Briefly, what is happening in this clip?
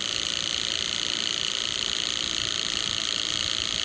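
Model marine steam plant running under steam: the small twin-cylinder steam engine turning steadily beside its boiler and burner, with a continuous hiss.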